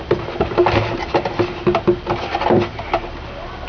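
Irregular light taps and clicks of a metal ruler, pen and milk carton being handled on a cutting mat while marking lines. The loudest tap comes near the end.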